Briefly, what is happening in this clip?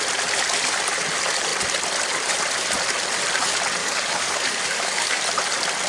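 Small creek trickling steadily over rocks in a short cascade.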